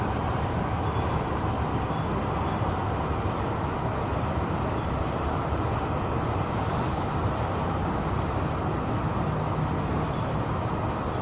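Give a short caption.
Inside the passenger saloon of a Metro Cammell 'MLR' electric multiple unit on the East Rail Line while the train runs.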